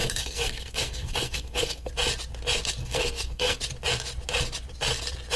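Leather lace being drawn and worked through the braided stitches and punched holes of a dried gourd's rim, with fingers pressing the braid: a quick, uneven run of short rubbing, scratching strokes.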